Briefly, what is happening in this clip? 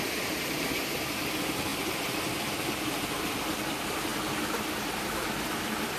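Steady rushing of a shallow stream, an even wash of water noise that holds the same level throughout.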